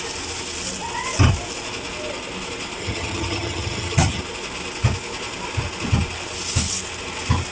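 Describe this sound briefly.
Hair dye being brushed on by a hand in a loose plastic glove: quiet rustling of the plastic with scattered soft knocks and clicks of the brush.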